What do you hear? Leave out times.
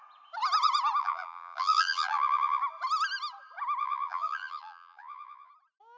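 An animal's calls in a repeating sequence.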